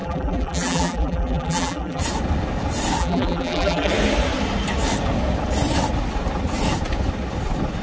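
Noodles being slurped from a cup: several short, hissing slurps over the low, steady rumble of an idling truck engine.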